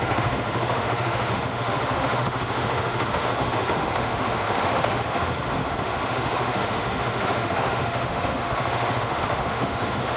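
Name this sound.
motorcycle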